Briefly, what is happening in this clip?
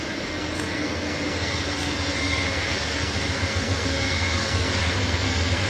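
Amtrak train led by two GE Genesis diesel-electric locomotives rumbling across a girder bridge, the engines' low drone growing steadily louder as the train comes closer, with a faint high whine above it.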